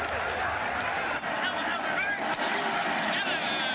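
Football game ambience from the field: a steady wash of background noise with faint, distant voices calling out.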